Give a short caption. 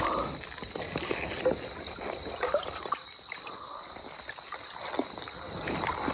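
Bare feet wading through shallow muddy water: faint, scattered sloshes and small splashes, over a faint steady high-pitched tone.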